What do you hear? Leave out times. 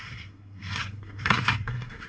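Handling noises at a soldering bench.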